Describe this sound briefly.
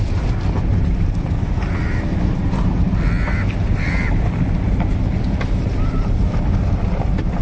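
Steady low rumble inside a slowly moving car, with wind buffeting the phone's microphone.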